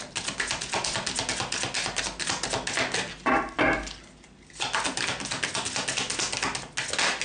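A deck of Lenormand cards shuffled by hand: a fast, continuous patter of cards flicking against each other, with a short pause a little past three and a half seconds in before the shuffling resumes.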